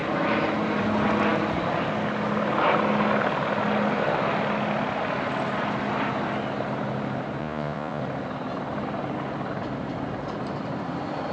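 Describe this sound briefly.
Firefighting aircraft flying overhead.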